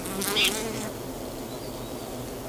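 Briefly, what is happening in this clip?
Honey bees buzzing around wooden hives: a steady low hum, with single bees droning past, their pitch wavering up and down.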